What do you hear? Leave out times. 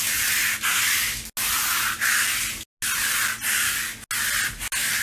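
Adhesive lint roller rolled back and forth over a cloth table covering, about nine quick strokes in a row, each a rasping rush of noise.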